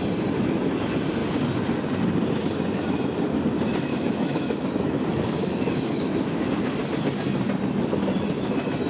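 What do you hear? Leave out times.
Freight train cars (gondolas, tank cars and flatcars) rolling past at track speed: a steady rumble of steel wheels on rail with an occasional click.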